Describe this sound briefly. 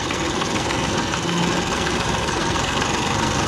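Al-Ghazi tractor's diesel engine running steadily while it drives a wheat thresher through its PTO shaft.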